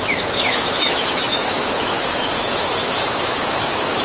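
Outdoor background ambience: many short, quick falling bird chirps over a steady hiss, with a thin, high, steady insect-like tone.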